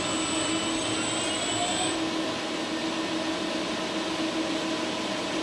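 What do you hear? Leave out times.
ABB IRB 1600 industrial robot's servo motors and gearboxes whining as the arm swings between measurement poses, over a steady mechanical hum.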